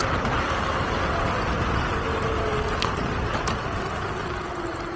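Electric skateboard riding: low wheel rumble and wind noise, with the motor's whine falling slowly in pitch from about two seconds in as the board slows. A few sharp ticks come through.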